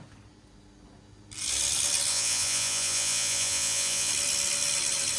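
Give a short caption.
Meccano clockwork motor running.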